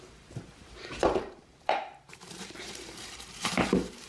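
Two sharp knocks as the lid of a cardboard packaging tube is worked off. Then bubble wrap crinkles, with more knocks near the end, as the wrapped glass spray bottle is drawn out of the tube.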